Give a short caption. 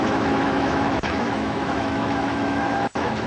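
Ford Escort Mk 2 rally car's engine running hard, heard from inside the cabin with road noise.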